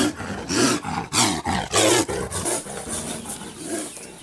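A large wild animal roaring in a run of deep calls about every half second, loudest about two seconds in, then dying down.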